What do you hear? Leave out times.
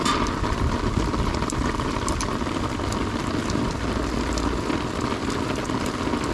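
Steady rain falling, an even hiss with scattered sharp drop ticks close by.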